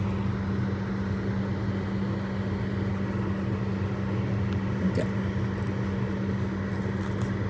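Steady low electrical hum of a running appliance, with a few faint soft clicks in the second half as the silicone mould is handled.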